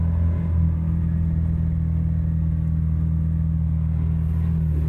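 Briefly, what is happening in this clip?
BigHorn 550 side-by-side UTV engine running at a steady pitch while driving, heard from the cab.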